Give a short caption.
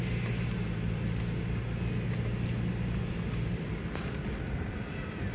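Pickup truck engine and road noise heard from inside the cab while it tows a camper slowly along a rutted dirt road.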